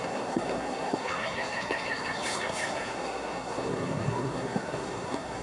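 Three footsteps of boots on a paved path, then outdoor ambience with a bird giving a quick run of repeated chirps about two seconds in.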